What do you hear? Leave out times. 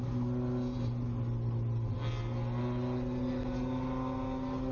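Spec Miata race car's four-cylinder engine heard from inside the cockpit. Its revs fall as the car brakes for a corner.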